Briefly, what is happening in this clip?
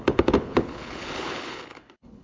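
Firework cakes firing.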